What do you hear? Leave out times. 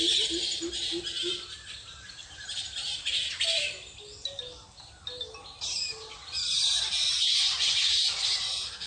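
A roosting colony of fruit bats (flying foxes) in a tree, chattering and squabbling in a dense, high-pitched mass of squeaks and squawks.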